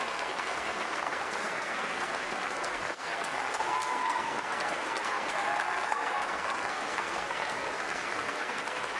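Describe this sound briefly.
A large audience applauding steadily at the close of a violin and orchestra performance.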